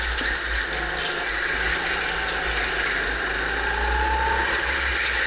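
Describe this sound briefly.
Go-kart running flat out on an indoor track, heard muffled through a waterproof camera case.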